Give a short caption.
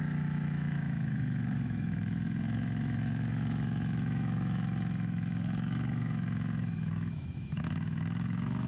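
ATV engine revving hard as the quad churns through deep mud, the pitch rising and falling with the throttle.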